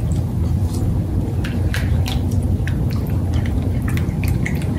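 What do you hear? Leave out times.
Silicone spatula stirring a thick, oily spice marinade in a glass bowl: wet stirring sounds with irregular small clicks against the glass, over a steady low hum.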